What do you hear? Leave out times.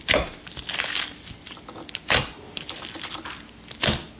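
Clear pink glitter slime full of foam beads being stretched and squeezed by hand.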